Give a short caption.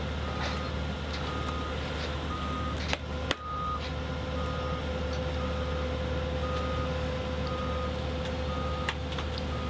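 Heavy machinery running with a steady low hum.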